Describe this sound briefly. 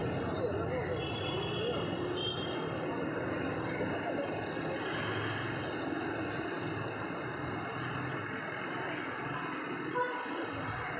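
Town street ambience heard from a footbridge.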